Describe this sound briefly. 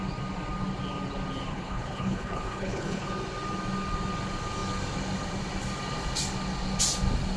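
Comeng electric suburban train rolling slowly into the platform and coming to a stop, with a steady low hum and a steady high whine.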